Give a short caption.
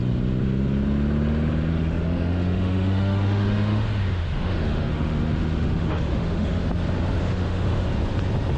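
1964 MG Midget's BMC A-series four-cylinder engine pulling on the road, heard over a steady low rumble of wind and road noise.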